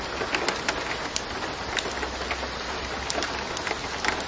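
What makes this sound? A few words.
rain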